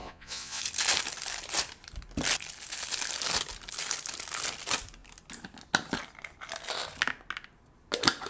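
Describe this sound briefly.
Boiled potato and egg being mashed in a glass bowl, with many quick knocks and scrapes of the masher against the glass. There are also two short bursts of rapid, even clicking and a stretch of rustling.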